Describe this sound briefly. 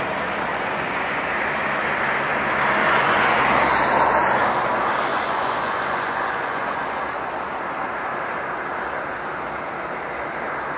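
Jet engine noise of a Boeing 737-800 with CFM56-7B engines on final approach to landing, heard from a distance as a steady rushing roar.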